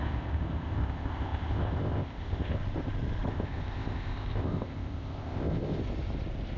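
Wind buffeting the microphone on a moving vehicle, over a steady low engine and road rumble.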